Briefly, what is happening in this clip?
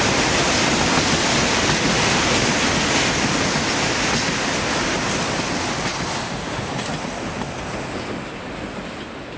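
Freight train of enclosed autorack cars rolling past, a steady rumble and clatter of steel wheels on the rails.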